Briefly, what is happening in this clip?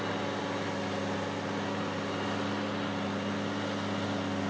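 SAME Titan 190 tractor's six-cylinder diesel engine running steadily under load, pulling a two-furrow plough through the ground.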